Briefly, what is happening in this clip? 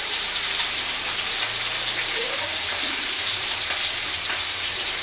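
Pieces of gar fish deep-frying in a pan of oil: a steady sizzle.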